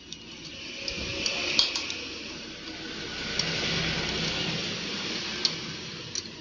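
A motor vehicle's engine noise swells and then fades away as it goes by. A few light metallic clicks from a ring spanner working the motorcycle's cylinder-head cover bolts sound through it.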